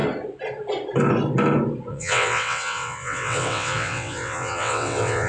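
Water poured from a plastic bucket into a plastic tub that already holds water, gushing and splashing steadily; the pour starts suddenly a little over one and a half seconds in, after two brief knocks.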